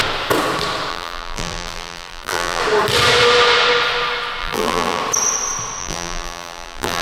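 Basketball bouncing on a hardwood gym floor, single bounces about a second apart, each followed by the echo of a large hall. The loudest strikes come about three seconds in and near the end.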